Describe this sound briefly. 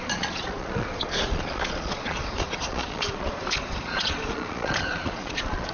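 A person chewing food close to the microphone, with many small irregular mouth clicks and smacks, while eating rice with the fingers from a plate.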